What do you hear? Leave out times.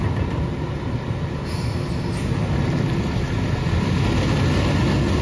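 Western Star rear-loader garbage truck's diesel engine running, swelling as the truck pulls ahead.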